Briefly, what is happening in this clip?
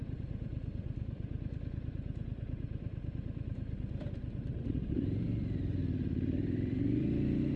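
Triumph Scrambler 900's parallel-twin engine idling with a steady, fine pulse.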